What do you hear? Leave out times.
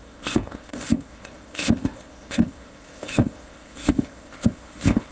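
Heavy cleaver slicing shallots on a thick wooden chopping block.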